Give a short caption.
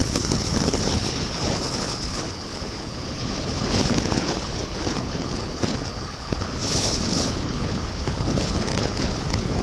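Engine and pusher propeller of a Pegasus Quantum 912 flexwing microlight trike running steadily in flight, its Rotax 912 four-cylinder engine buried under heavy wind rush on the microphone.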